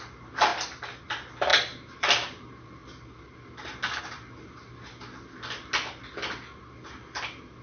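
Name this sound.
spatula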